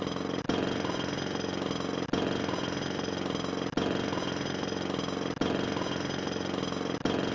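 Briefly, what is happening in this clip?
Jackhammer hammering steadily and rapidly.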